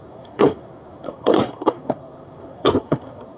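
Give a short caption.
Plastic blender jar and lid clicking and knocking as the lid is fitted and the jar is set onto the motor base.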